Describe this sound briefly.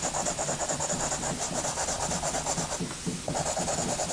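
Pencil rubbing and scratching on paper in quick, repeated back-and-forth strokes, over a steady hum.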